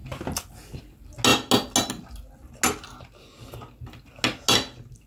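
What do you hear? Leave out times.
Metal forks clinking and scraping against plates of rice as two people eat: irregular sharp clinks, some in quick clusters, with a few louder ones.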